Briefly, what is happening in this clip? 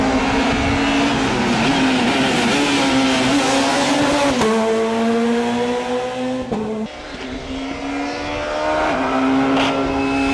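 Rally cars' four-cylinder engines revving hard one after another, the engine note climbing and dropping sharply again and again through gear changes.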